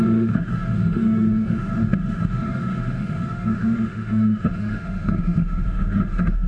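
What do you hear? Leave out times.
Steady hull and water noise of a small trimaran sailing: water rushing and slapping along the hull, carried loudly through the boat-mounted camera, with some wind.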